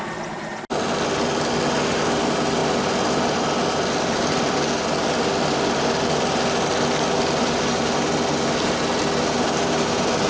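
Motor vehicle running steadily, heard from inside its cabin while it drives over snow-covered river ice. The sound starts suddenly about a second in and cuts off shortly before the end.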